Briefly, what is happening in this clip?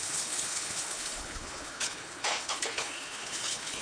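Pepper-crusted steak searing in hot oil in a saute pan, a steady sizzle.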